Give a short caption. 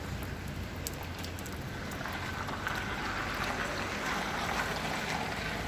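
Steady patter and splash of thaw meltwater dripping onto a wet pavement.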